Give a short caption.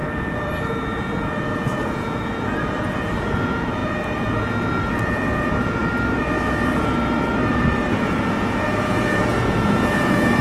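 Emergency vehicle siren sounding, growing steadily louder as it comes closer.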